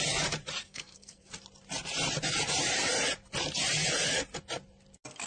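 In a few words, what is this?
freezer frost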